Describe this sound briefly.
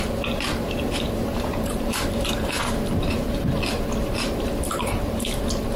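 A person chewing mouthfuls of spicy Thai salad with shrimp and cucumber, eaten by hand: faint, irregular small clicks and crunches of chewing.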